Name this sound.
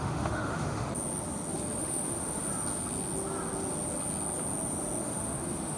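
outdoor ambience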